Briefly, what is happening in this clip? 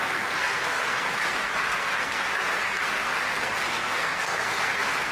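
Large audience applauding in a long ovation.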